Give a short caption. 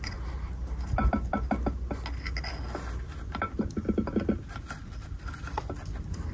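Metal tweezers clicking and scraping against gritty potting soil, pebbles and the rim of a small ceramic pot while the soil is settled around succulent rosettes. Faint, irregular taps and scratches.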